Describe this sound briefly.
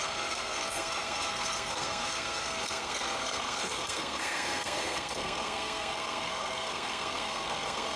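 Vacuum coffee-powder packing machine running.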